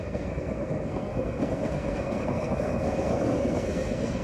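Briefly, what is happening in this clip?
Freight train of high-sided open-top cars rolling past, a steady rumble and clatter of steel wheels on the rails.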